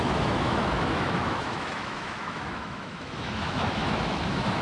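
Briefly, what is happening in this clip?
Small lake waves breaking and washing up a pebble beach.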